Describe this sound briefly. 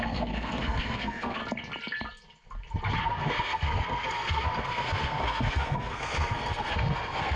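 Water sloshing and splashing in a washing machine drum as it tumbles soapy laundry, heard from inside the drum, with irregular low knocks and a steady whine.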